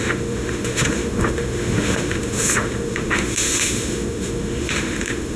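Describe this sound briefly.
A newspaper being handled with the hands: scattered light taps and soft rustles of newsprint.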